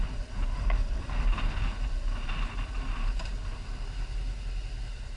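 Motorcycle riding at low speed, heard from the rider's helmet camera: a steady low rumble with a couple of light clicks.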